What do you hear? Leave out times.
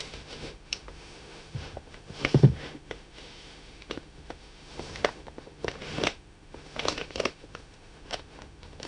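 Hand rummaging through a drawer of toiletries and a fabric makeup pouch: irregular rustling with small knocks and clicks as plastic bottles, boxes and makeup pencils are moved about.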